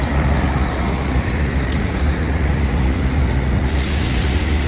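Motor vehicle engine running with a steady low rumble amid road traffic noise.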